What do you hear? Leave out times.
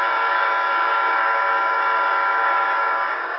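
Diesel-locomotive horn from the Soundtraxx Tsunami sound decoder in an HO-scale Walthers EMD E9A, played through the model's speaker.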